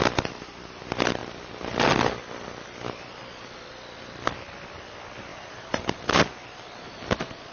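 Radio static on an analog FPV video link: a steady hiss broken by irregular crackles and pops, with longer bursts of crackle about two seconds in and again near six and a half seconds.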